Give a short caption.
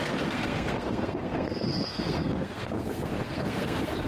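Double-stack intermodal container cars rolling past at speed: a steady rumble of steel wheels on rail, with a quick, irregular clicking of wheels over rail joints and a faint high wheel squeal.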